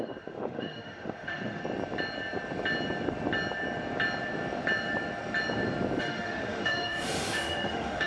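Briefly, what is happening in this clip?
Freight train rolling past with a steady rumble of wheels on rails.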